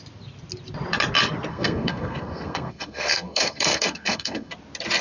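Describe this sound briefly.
Metal clicks, clinks and rattles of a sheet-metal mailbox door and its cam lock being handled and worked on with locking pliers at the lock's nut during a lock replacement.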